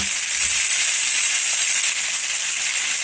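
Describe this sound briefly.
Food frying in oil in a wok and pan.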